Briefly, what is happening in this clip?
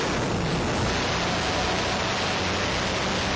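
Steady, loud rushing noise of an RC plane in flight, heard through its onboard camera's microphone: airflow over the mic mixed with the buzz of the O.S. Max .25 LA two-stroke glow engine, whose pitch wanders slightly.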